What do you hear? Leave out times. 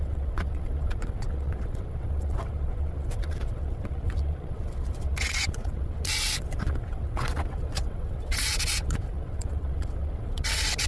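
Small plastic RC car suspension and chassis parts being handled and fitted together by hand: about ten short scraping, rubbing sounds with scattered small clicks over a low steady hum.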